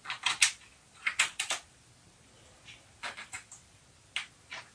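Flat screwdriver picking at the retaining clip in the groove at the top of a BMW R100R fork tube: faint, short metal clicks and scrapes in small clusters, with gaps between them.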